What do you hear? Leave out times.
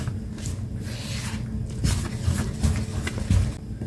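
Spatula stirring flour into the liquid for a carrot cake batter in a plastic mixing bowl: faint, irregular soft scraping strokes.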